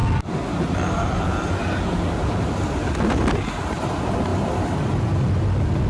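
Loud, steady low rumble of a moving vehicle, road and engine noise, which dips briefly about half a second in.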